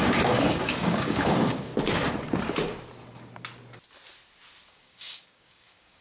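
Scuffling and bangs against metal school lockers, with several sharp knocks in the first three seconds. The noise fades and drops away about four seconds in, leaving near quiet with one short hiss about a second later.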